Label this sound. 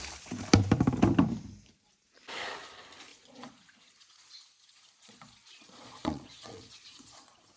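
water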